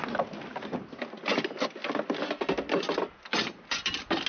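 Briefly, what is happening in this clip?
Camp kitchen gear being handled on a pickup's tailgate: a metal canister, cups and utensils picked up and set down in an irregular run of sharp clinks, clatters and knocks.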